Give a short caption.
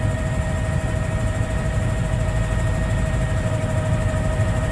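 Helicopter engine running steadily: a low rumble under a constant high whine.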